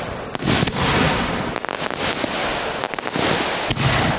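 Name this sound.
fireworks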